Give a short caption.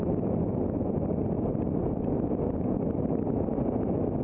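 Off-road trail motorcycle being ridden, its engine running under way with wind rushing over the action camera's microphone.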